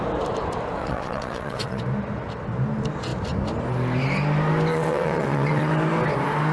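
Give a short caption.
A car engine revving hard as the car accelerates up the street toward the microphone.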